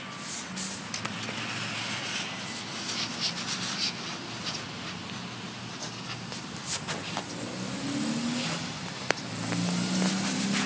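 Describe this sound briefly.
Steady outdoor background noise like distant road traffic.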